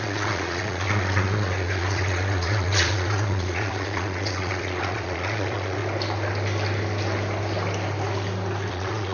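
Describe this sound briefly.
Water running steadily from a pedicure bowl's hand sprayer into the basin, filling it, over a steady low hum.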